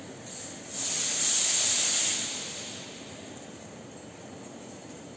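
An 81-717-family metro train running on the track, a steady rumble of wheels and running gear. About a second in, a louder hiss rises over the rumble and fades after about a second and a half.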